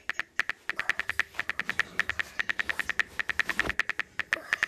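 iPad on-screen keyboard key clicks as a message is typed: a quick, uneven run of sharp ticks, several a second.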